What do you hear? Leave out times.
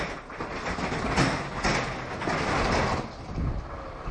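Homemade electric Honda CR dirt bike rolling down metal-grate stairs: a run of knocks and rattles as the tyres drop from step to step and the chassis shakes.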